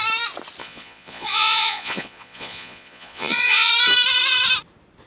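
Goat bleating three times, each call a quavering, held note, the last the longest.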